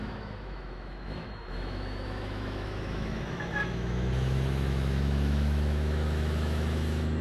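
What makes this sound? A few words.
car engine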